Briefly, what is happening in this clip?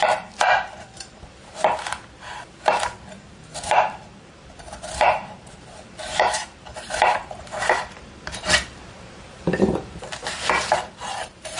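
A vegetable peeler scraping the skin off a potato in quick strokes.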